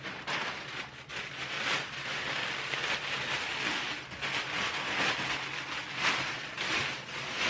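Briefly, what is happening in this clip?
A plastic mailer bag and the clear plastic wrap inside it are opened and handled, crinkling and rustling in irregular bursts throughout.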